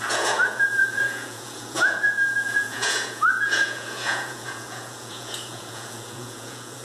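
A rubber squeaky toy squeaking three times as a miniature pinscher puppy bites it. Each squeak rises quickly to a steady, high, whistle-like tone held for about half a second to a second, with rustling and scuffling in between.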